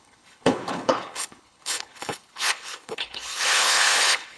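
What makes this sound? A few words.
cordless drill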